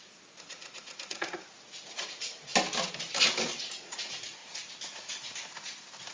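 Superworms and their dry bran bedding rustling and pattering against a thin clear plastic tub as it is handled, a dense run of light ticks with a soft knock about two and a half seconds in.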